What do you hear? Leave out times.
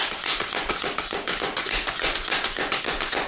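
A deck of oracle cards shuffled by hand.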